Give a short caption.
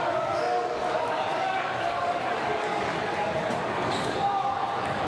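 A basketball being dribbled on a hardwood gym floor, with sneakers squeaking, under steady crowd chatter in a large, echoing gym.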